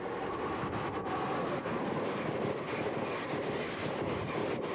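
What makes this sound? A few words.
train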